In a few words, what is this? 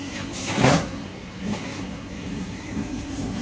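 hum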